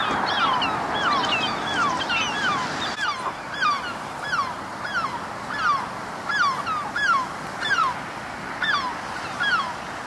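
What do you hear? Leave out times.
Eurasian oystercatchers calling: a run of high, downward-slurred piping notes from several birds at once.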